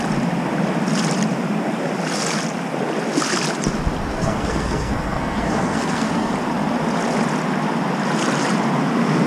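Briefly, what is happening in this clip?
Steady rush of flowing river water.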